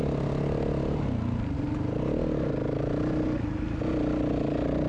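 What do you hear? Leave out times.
Yamaha WR250F's 250 cc four-stroke single-cylinder engine running under way, heard from the rider's own bike. Its pitch holds, drops off and climbs again over and over as the rider works the throttle through the gears.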